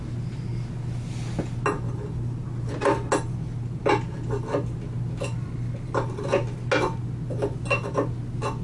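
Steel wrench clinking on the main bearing cap nuts of a Hercules 2 1/2 HP hit-and-miss engine as they are loosened: irregular metal clicks and clinks, starting about one and a half seconds in.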